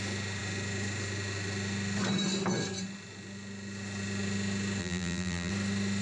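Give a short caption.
Double-die paper plate making machine running with a steady hum.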